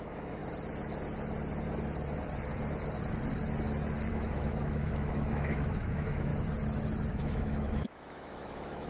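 Outboard motor of a MacGregor 26X sailboat running steadily at idle, a low hum under wind and water hiss as the boat moves under its jib. The sound cuts out abruptly about eight seconds in and fades back up.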